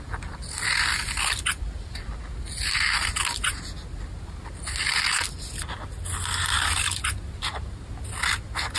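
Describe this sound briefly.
Scissors cutting paper cards.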